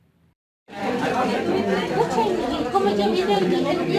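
About a second of near silence, then many women's voices chattering at once in a large room, starting suddenly and carrying on to the end.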